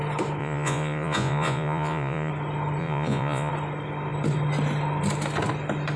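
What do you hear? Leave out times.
Fingernails scraping and picking frost off a ribbed plastic freezer liner.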